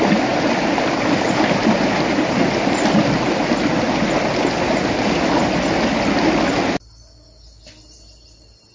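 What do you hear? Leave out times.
Steady rush of a fast-flowing stream.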